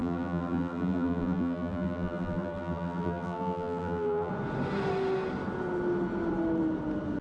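London Underground train heard from inside the carriage: a steady rumble with a whine of several tones that slowly falls in pitch as the train slows into a station. It starts and cuts off suddenly near the end.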